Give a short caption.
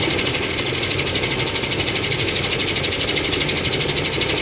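Helicopter running close by, its rotor chopping steadily over a steady high-pitched turbine whine.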